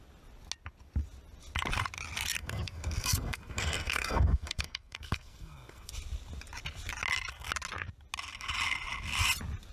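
Branches and leaves scraping and rustling close to the microphone as someone pushes through dense scrub, in two spells, one about one and a half seconds in and one near the end, with sharp twig snaps in between.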